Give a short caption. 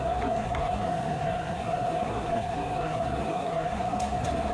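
Interior running sound of an Astram Line 6000-series rubber-tyred automated guideway train: a steady low rumble under one steady high-pitched whine.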